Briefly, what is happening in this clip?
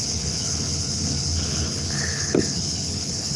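Crickets chirring steadily in a high-pitched drone, with a few sharp clicks and taps from handling the paper pieces and glue stick.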